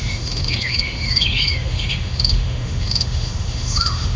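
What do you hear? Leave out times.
Nature ambience of crickets chirping in an even pulse and small birds twittering, over a steady low rumble.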